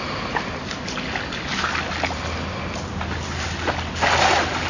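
Bare feet wading and splashing in shallow pond water, then a cast net landing on the water surface with one short splash near the end.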